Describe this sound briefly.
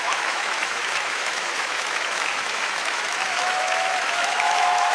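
Large theatre audience applauding, clapping steadily.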